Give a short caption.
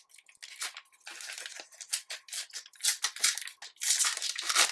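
Foil trading-card pack wrapper being torn open and crinkled by hand.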